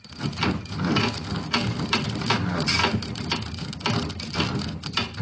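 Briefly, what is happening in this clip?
Electric arc crackling and sizzling between two thin copper wires shorted across the rectified DC output of a washing machine's brushless motor turned as a generator; a fairly steady, continuous arc, as DC gives.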